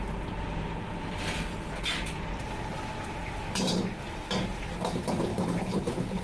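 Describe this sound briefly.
Food sizzling in hot oil in a wok while a metal ladle stirs and scrapes it, with the ladle clanking against the wok in repeated bursts.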